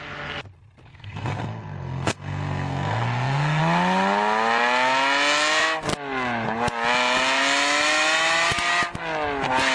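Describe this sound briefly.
Ferrari 550 Maranello's V12 through a Larini exhaust, accelerating hard through the gears.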